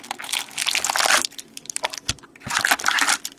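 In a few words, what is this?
card pack wrapper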